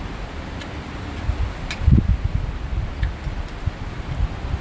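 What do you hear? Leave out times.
Metal spoons clicking against plates as two people eat, over a steady low wind rumble on the microphone.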